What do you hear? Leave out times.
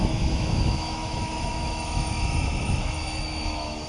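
Gaui X5 electric RC helicopter in flight at a distance: a steady motor and rotor whine that drifts a little in pitch as it manoeuvres, over a low, gusty rumble of wind on the microphone.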